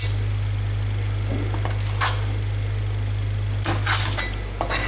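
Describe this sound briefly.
Kitchen knife tapping and cutting against a plastic cutting board, with metal tongs clicking, as tender boiled octopus is cut into pieces: irregular sharp taps scattered throughout, over a steady low hum.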